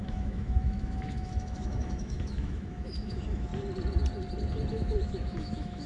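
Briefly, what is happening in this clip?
Outdoor background noise.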